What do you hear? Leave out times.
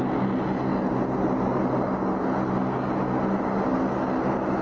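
Bombardier Dash 8 Q400's two Pratt & Whitney PW150A turboprops and six-bladed propellers running at taxi power: a steady propeller hum with several held tones.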